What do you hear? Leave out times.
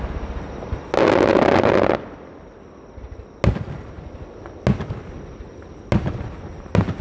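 Japanese star mine firework barrage.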